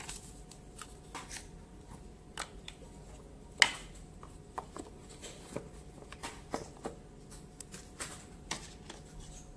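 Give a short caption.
Handling of a paper manual and a cardboard product box: scattered rustles and light knocks.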